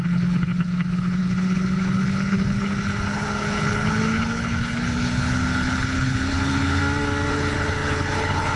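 Sport motorcycle engine at high revs under hard acceleration, its pitch climbing slowly and evenly in one gear with no shift. It is heard from an onboard camera over a steady rush of wind and road noise.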